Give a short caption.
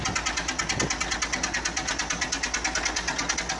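Restored Keck-Gonnerman vintage tractor's engine running steadily at idle, with an even, rapid beat of firing strokes.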